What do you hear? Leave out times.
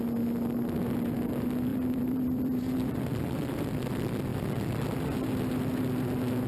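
An FPV model aircraft's motor and propeller running steadily, heard from the onboard camera, with wind rushing over the microphone; the motor's pitch wavers slightly.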